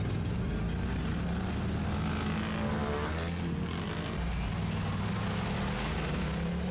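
ATV and side-by-side engines running and revving through mud, with a quick rev rising in pitch about two and a half seconds in.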